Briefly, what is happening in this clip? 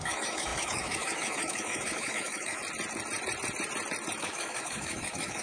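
Long cylinder-arm industrial sewing machine stitching a row through felt.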